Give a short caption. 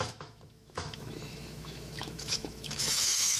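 Reese's peanut butter cup being unwrapped and eaten: foil wrapper crinkling and rustling, with biting and chewing.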